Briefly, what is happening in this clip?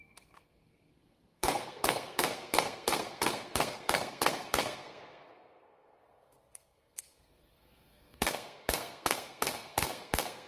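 A shot-timer start beep.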